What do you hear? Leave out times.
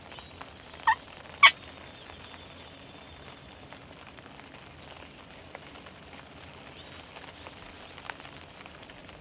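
Wild turkey calling.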